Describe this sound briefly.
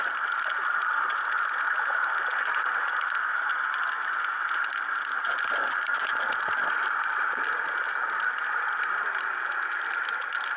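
Underwater reef ambience heard through a camera's waterproof housing: a steady hiss with a dense, irregular crackle of small clicks, and a few sharper clicks standing out.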